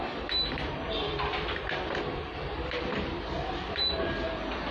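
Keys on a Canon imageRUNNER copier's control panel being pressed one at a time, a sharp click with each press, with a short high beep from the panel twice as the service-mode code is entered.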